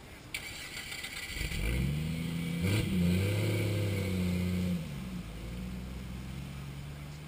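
Jeep Liberty engine revving under load as it crawls over a fallen-tree obstacle: the engine note rises about one and a half seconds in, holds loudest for a few seconds, then drops back to a lower steady run. A scraping, crunching noise from the tyres and underbody starts about half a second in and fades as the revs drop.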